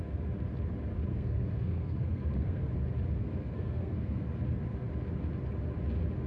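Steady low rumble of a car's engine and tyres on the road, heard inside the cabin of the moving car.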